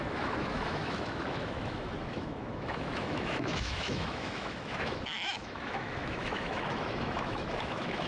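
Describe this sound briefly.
Steady wind on the microphone and water rushing past a one-person outrigger canoe being paddled through ocean swell.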